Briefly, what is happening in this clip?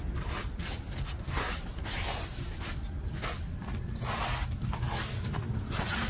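Small metal hand rake scraping and dragging dry leaves across concrete, in short irregular strokes, over a steady low rumble.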